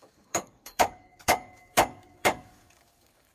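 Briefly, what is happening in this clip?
Hammer blows on steel.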